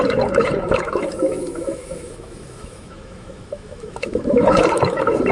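Scuba regulator exhaust heard underwater: exhaled breath bubbles out in a loud gurgling burst that fades over about two and a half seconds. A quieter gap with a faint hiss follows while the diver breathes in, then bubbling starts again about four seconds in.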